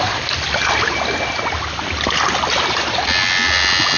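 Stream water trickling faintly, with a few small clicks. About three seconds in, a steady high-pitched buzz starts and holds for over a second.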